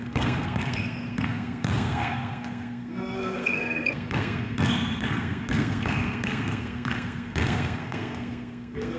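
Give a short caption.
A basketball being dribbled on a gym floor: a series of irregular bounces, with a few short high squeaks from sneakers on the floor.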